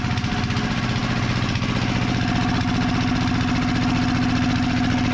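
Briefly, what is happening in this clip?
Small single-cylinder diesel engine running steadily at a fixed speed, with a constant pitch.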